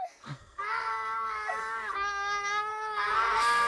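A boy's drawn-out contest laugh, a high 'aaah' held almost on one note from about a second in, broken twice, with a second child's voice sliding down beneath it near the middle.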